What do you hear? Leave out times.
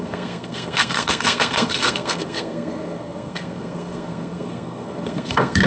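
Utility knife scraping and slicing through a dust-packed paper vacuum bag.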